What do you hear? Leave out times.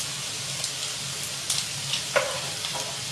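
Bread-and-vegetable manchurian balls deep-frying in hot oil, a steady sizzle.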